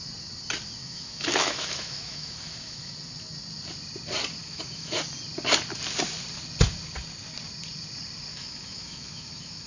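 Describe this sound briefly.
Egrek, a long-poled harvesting sickle, cutting at an oil palm's frond stalks: a dozen or so irregular sharp cutting and cracking strokes.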